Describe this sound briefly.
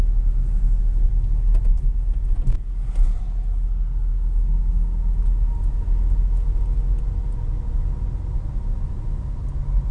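Steady low rumble of a car driving along a road.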